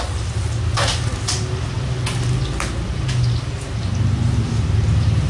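Handling of a blood pressure cuff and its rubber tubing: a handful of short scuffing sounds in the first half, over a steady low hum.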